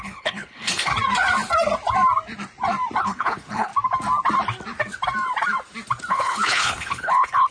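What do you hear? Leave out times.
A flock of domestic turkeys and chickens calling and clucking continuously as they crowd round to be fed.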